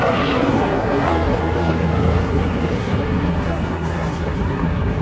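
Steady rumble of city traffic, with the low hum of a vehicle engine swelling a little midway.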